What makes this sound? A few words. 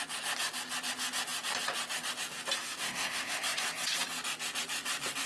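sandpaper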